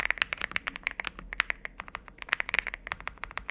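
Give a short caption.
Steady fast typing on a Zoom 75 mechanical keyboard fitted with KTT Hyacinth linear switches and XDA-profile PBT keycaps: a dense run of keystrokes.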